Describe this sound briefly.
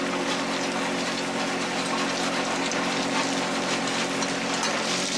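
John Deere 1025R compact tractor's three-cylinder diesel running steadily while the 260 backhoe drags its bucket and scraper blade through landscape rock, with scattered faint clicks of stone.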